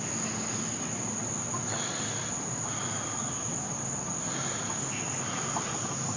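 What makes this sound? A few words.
insects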